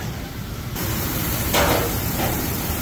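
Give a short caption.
Steady noise of a commercial kitchen with ovens and ventilation running.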